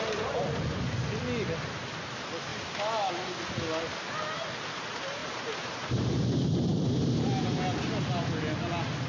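Heavy storm rain pouring down in strong wind, a steady dense hiss. About five and a half seconds in, a louder, deeper rumble sets in for a couple of seconds.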